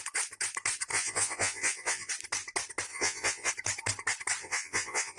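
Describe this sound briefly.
Kinetic sand crunching and crackling as it is pressed and cut with metal tools: fine crackles first.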